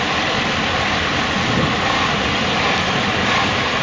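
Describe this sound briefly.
Steady outdoor hiss of rain and traffic over a flooded city street, with vehicle engines running.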